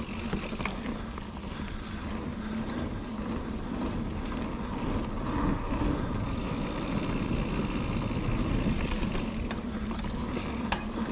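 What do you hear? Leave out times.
Mountain bike descending a dirt singletrack: wind rushing over the microphone mixed with tyre noise on the dirt.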